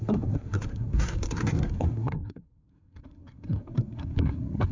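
Irregular knocks, clicks and rattles of handling on a fishing boat over a steady low rumble; a little past halfway the sound drops out almost completely for about a second, then the knocks resume.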